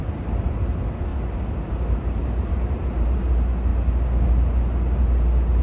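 Low, steady rumble of a Tokaido Shinkansen train running, heard from inside the passenger car, growing a little louder toward the end.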